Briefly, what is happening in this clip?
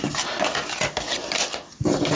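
Playing cards being gathered up off a table and squared into a deck by hand: an irregular run of light taps and slides.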